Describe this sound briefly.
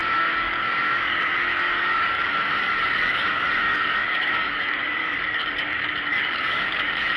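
Race car engine running under load, heard loud from inside the stripped, roll-caged cabin, with a steady high whine over the noise.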